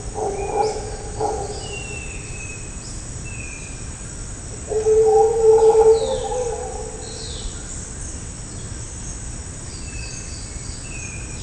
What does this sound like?
Soundscapes > Nature
howler monkeys and birds ambience in Corcovado National Park
Soundscape of a birds and howler monkeys in Corcovado National Park of Costa Rica.
jungle, howler, corcovado, monkeys